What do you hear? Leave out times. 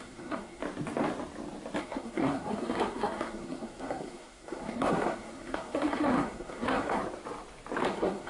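Cardboard toy box and clear plastic packaging tray handled and opened by hand.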